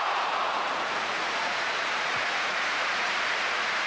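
Large stadium crowd roaring steadily, swelling most in about the first second as a free kick is headed at goal.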